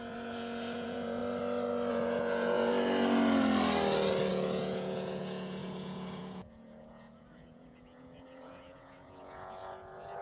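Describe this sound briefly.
The five-cylinder Moki 250 radial engine of a large radio-controlled Yak-11 model runs at high power over three low fly-bys.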